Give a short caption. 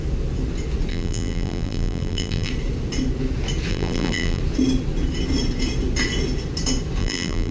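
Steel wires of a broomed-out wire rope end clinking against a glass container.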